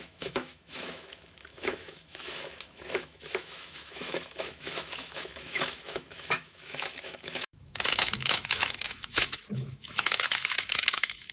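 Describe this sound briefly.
Slime being worked by hand, crackling and popping.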